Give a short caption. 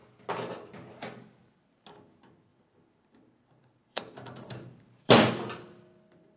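Clicks and rattles of metal and plastic parts as a daisy wheel typewriter's carriage assembly is worked apart by hand.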